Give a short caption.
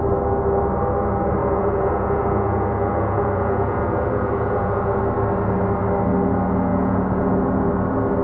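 Large Paiste gongs played continuously in a gong bath: a dense, sustained wash of many overlapping ringing tones over a deep hum, with no single sharp strike standing out. The low tones shift now and then as the gongs are kept going.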